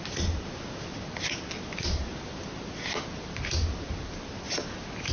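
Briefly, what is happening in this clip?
Game cards laid down one at a time onto a pile on a cutting mat.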